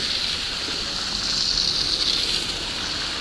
Sound effects > Vehicles
tampere bus5
bus passing by near Tampere city center
bus, transportation, vehicle